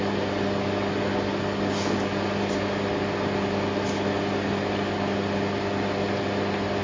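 Steady low electrical hum with a faint background hiss, and a few faint short scratches of a pen writing on paper.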